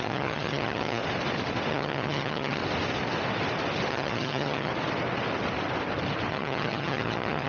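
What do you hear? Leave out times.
Steady wind rush buffeting the microphone of a bike moving at speed, a dense unbroken noise with no pauses.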